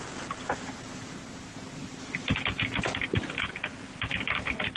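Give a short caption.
Computer keyboard typing, faint, in several short runs of quick key clicks, over a faint steady hum.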